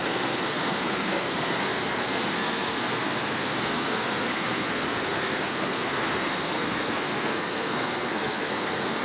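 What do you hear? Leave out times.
Niagara Falls' water pouring over the brink and crashing into the gorge below: a loud, steady rush of falling water.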